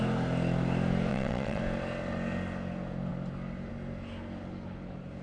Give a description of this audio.
The sound of the wind, On the streets of a small village, Zoom H6 MS